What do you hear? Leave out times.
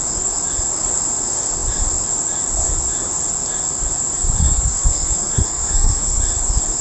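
Steady high insect chirring with a fine, fast pulse that goes on throughout, over irregular low bumps and rumbles.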